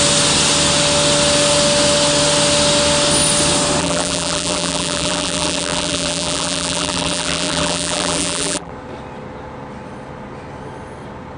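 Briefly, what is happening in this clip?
A heavy machine's engine runs steadily under a crane lift.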